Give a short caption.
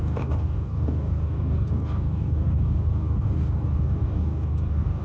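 A motor running steadily with a low hum, with a few sharp clicks and knocks over it.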